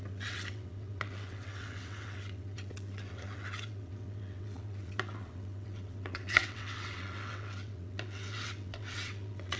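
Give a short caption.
Cake batter being scraped out of a mixing bowl into cake pans: repeated scrapes, rubs and light knocks of utensil and bowl.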